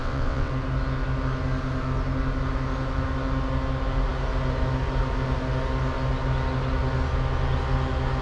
shusui-tei, Imperial Palace, Kyoto - autumn sounds